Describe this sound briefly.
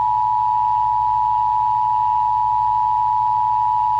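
Emergency Broadcast System Attention Signal: two steady tones of 853 Hz and 960 Hz sounded together as one unbroken dual-tone drone at a constant level, the alert tone of an EBS test.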